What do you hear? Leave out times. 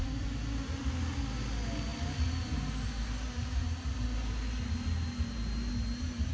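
Radio-controlled 3D helicopter flying, its rotors and motor giving a steady drone with a thin high whine, over a heavy uneven low rumble.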